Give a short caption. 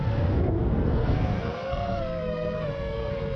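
FPV racing quadcopter's brushless motors and propellers whining as it flies.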